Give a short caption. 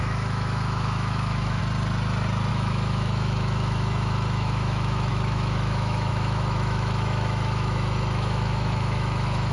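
Small gas engine of a hydraulic log splitter running steadily while the wedge is forced into a western hemlock round.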